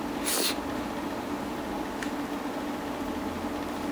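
A young woman's single short, sharp breath noise through the nose or mouth about half a second in, then a faint steady hum of room tone.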